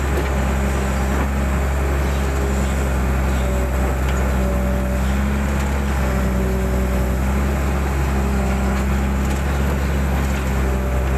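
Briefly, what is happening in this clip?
Mitsubishi 120 excavator's diesel engine running steadily.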